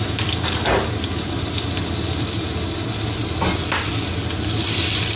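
Knob of butter fizzing and bubbling in hot corn oil in a carbon steel frying pan: the water in the butter boiling off. Two short scrapes, about half a second in and about three and a half seconds in, as the pan is shifted on the gas hob.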